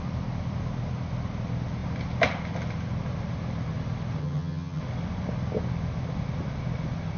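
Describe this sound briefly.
Vehicle engine idling with a steady low rumble.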